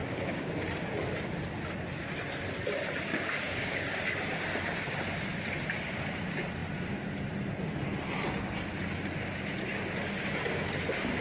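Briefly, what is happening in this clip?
Heavy tracked demolition excavators running steadily while they crush and pull down concrete and steel, with grinding and crunching of debris over the engine noise and a few sharp impacts.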